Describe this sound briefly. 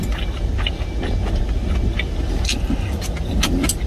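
Wooden chopsticks clicking and scraping against a stainless steel food container while eating: scattered small sharp clicks over a steady low rumble.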